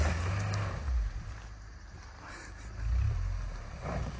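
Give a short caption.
Subaru Outback driving through tall weeds and brush: the engine runs under load while the stalks swish and crackle against the car.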